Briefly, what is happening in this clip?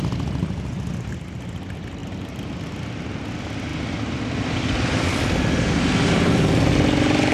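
A low rumble of several motorcycle engines running, swelling and fading several times.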